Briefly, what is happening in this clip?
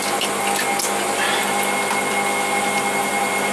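Electric pottery wheel running with a steady hum while wet, slip-covered clay is coned up and down by hand on the spinning wheel, giving a wet, sloshing squelch.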